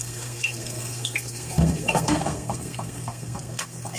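Boiled mung beans and their cooking water poured from a pot into a hot wok, splashing loudly about two seconds in, with sizzling. Near the end a metal ladle stirs and clicks against the pan. A steady low hum runs underneath.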